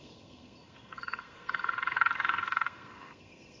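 An animal's rapid pulsed trilling call, a short burst about a second in and a longer one right after it.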